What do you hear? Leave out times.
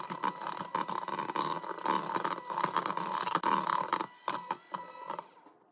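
Chefman electric hand mixer running with a steady whine, its beaters clattering against the sides of the bowl as they mix cookie dough.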